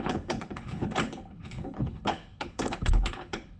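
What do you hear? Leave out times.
Fender liner bolts being tightened by hand: a quick, irregular run of clicks and light knocks of metal on the plastic liner.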